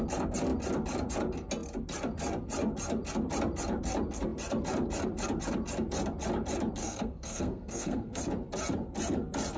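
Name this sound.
ratchet wrench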